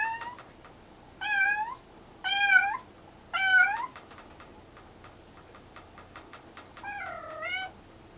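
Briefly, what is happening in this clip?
Two cats meowing to each other: one high meow.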